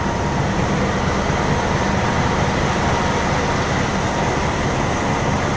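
Diesel locomotive engine running steadily at idle at close range, a constant low rumble with a thin steady whine on top.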